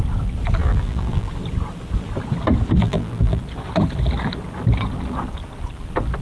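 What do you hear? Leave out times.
Small fishing boat at sea: irregular knocks and clatter against the boat.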